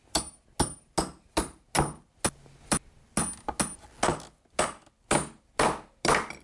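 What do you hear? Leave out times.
Hammer driving masonry spring spikes through a 1x3 spruce nailing strip into a drilled concrete wall.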